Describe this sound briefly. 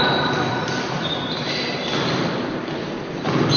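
Indoor floorball play: plastic sticks knocking against the ball and the floor, with short high squeaks of sports shoes on the court, all echoing in a large gym hall.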